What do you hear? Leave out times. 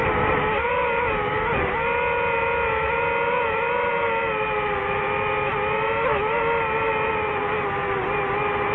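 DJI FPV drone's motors and propellers whining steadily in flight. The pitch wavers with motor speed and dips briefly several times.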